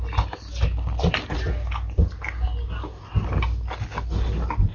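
A person chewing a mouthful of egg, sausage and cheese English-muffin breakfast sandwich: soft, irregular mouth clicks and smacks over a faint low hum.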